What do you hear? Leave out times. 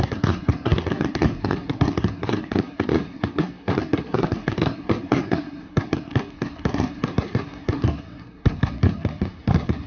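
A continuous rapid barrage of fireworks.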